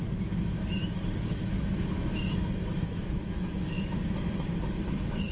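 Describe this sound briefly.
Air horn of a GE Dash 9-44CW locomotive sounding the grade-crossing signal.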